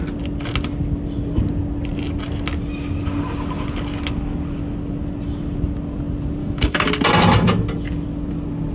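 Coins clinking and clicking into a vending machine, then a louder rattling clatter from the machine lasting about a second, starting about six and a half seconds in, over a steady low hum.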